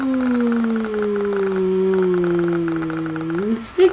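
A woman's long, drawn-out vocal coo of delight: one held note that slides slowly down in pitch for about three and a half seconds, with a short upward lift just before it stops.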